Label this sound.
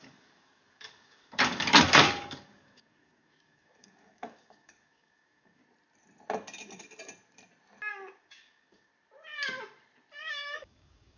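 cat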